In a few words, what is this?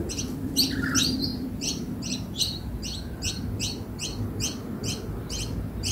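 lorikeet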